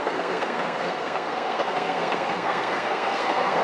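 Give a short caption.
Several electric trains, among them an E657-series limited express, running over the tracks with steady wheel-on-rail noise and a faint held whine.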